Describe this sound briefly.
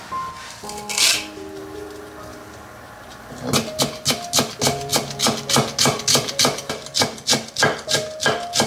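Kitchen knife cutting through a white vegetable on a wooden cutting board, finely shredding it into thin strips.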